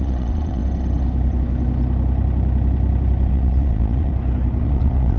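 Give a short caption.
2022 John Deere 35G mini excavator's 23 hp diesel engine running steadily while the hydraulic boom and arm lift and curl the bucket.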